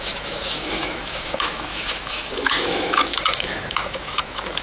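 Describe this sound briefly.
Small screwdriver tightening the battery-cover screw on a plastic toy robot: scattered light clicks and taps of metal on plastic and handled plastic parts.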